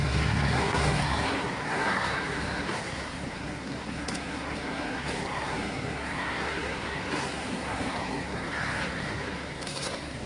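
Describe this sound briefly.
A motor vehicle engine rumbling close by in street traffic.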